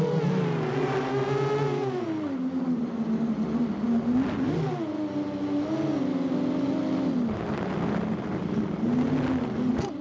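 FPV racing quadcopter's four 2206 2000kv T-Motor brushless motors with 6-inch bi-blade props, heard from a camera on the drone, whining as they rise and fall in pitch with the throttle. Near the end the motors drop away, a few knocks follow as the quad comes down on the ground, and the sound cuts off.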